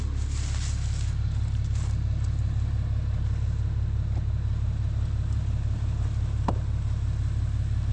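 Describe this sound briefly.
Rollback tow truck's engine idling steadily.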